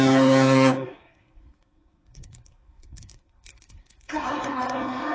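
Ship's horn of the bulk carrier Federal Delta sounding a very loud, deep blast about a second long. About four seconds in, a second, higher-pitched horn starts and holds.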